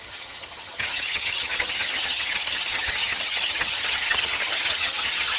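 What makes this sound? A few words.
frying food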